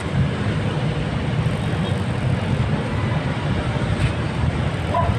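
Steady low rumble of city background noise, with two short high chirps near the end.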